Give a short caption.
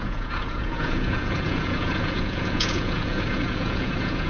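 Cab interior of a Chenglong heavy truck under way: steady diesel engine drone and road noise.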